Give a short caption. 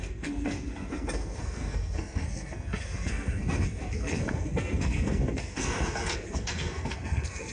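Freight train of tank cars and covered hoppers rolling past, steel wheels clicking and clanking over the rails.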